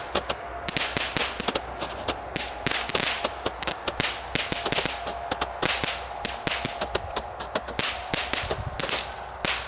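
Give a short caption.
Comet Power Hammer 100-shot roman candle battery firing.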